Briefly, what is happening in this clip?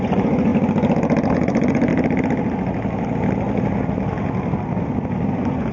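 Motorcycle engines, mostly large touring bikes, idling and pulling away one after another, each getting louder as it passes.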